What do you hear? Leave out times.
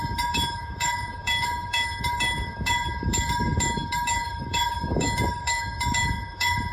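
Swedish level-crossing warning bell ringing in quick, even strokes while the full barriers come down.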